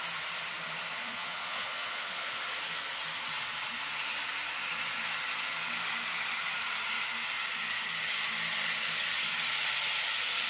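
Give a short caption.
Rivarossi HO-scale Big Boy model locomotive running on its track: a steady hissing whir of the motor and metal wheels on the rail.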